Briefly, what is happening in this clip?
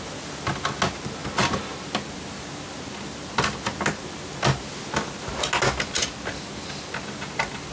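Plastic snap clips of a Dell Inspiron 15 3501 laptop's bottom cover releasing as a plastic pry tool is worked along the edge: scattered sharp clicks and small plastic knocks at irregular intervals.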